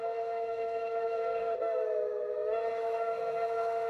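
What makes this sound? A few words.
steam whistle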